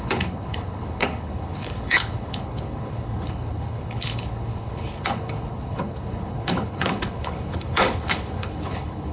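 Scattered metal clicks and clanks of hand work on a small dirt bike's exhaust as it is unbolted and pulled free, with a few sharper knocks about one and a half, three and a half and seven and a half seconds in.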